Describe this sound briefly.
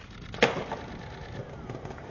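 Skateboard clip audio.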